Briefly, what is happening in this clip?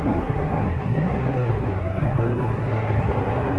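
Motorboat engine running steadily as a low hum, with water rushing past the hull.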